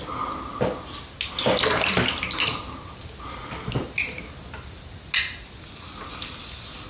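HeadBlade S4 Moto manual razor scraping over a gel-lathered scalp: short strokes and small clicks, with a quick run of strokes about one and a half seconds in.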